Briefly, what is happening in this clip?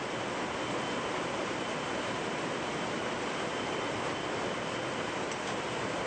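Steady machine din of a weaving floor with looms running: a dense, even rush carrying a few faint steady tones.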